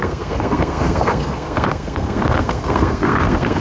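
Wind buffeting the camera microphone on an open ship deck: a low rumble that rises and falls in gusts.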